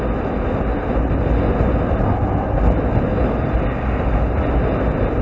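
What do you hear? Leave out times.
Wind rushing over the microphone of a moving sport motorcycle, mixed with the steady drone of its engine at cruising speed.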